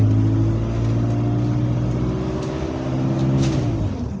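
Bus's diesel engine heard from inside the saloon, pulling steadily with a low drone that rises slowly in pitch. About four seconds in, the pitch drops away as the bus eases off.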